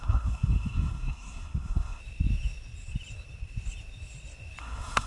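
A cricket trilling steadily at one high pitch, with soft low thumps under it and a single sharp click near the end.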